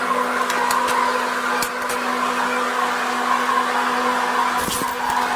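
Steady motor hum with a hiss, with a few light clicks and a short rustle about four and a half seconds in.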